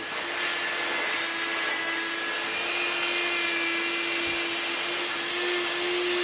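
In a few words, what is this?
grinder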